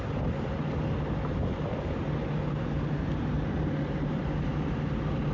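Steady low hum of an idling truck engine with wind noise on the microphone, and a few faint clicks of a spatula against the skillet.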